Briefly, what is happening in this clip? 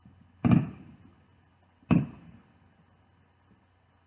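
Handling noise while drinking from a studded plastic tumbler with a straw.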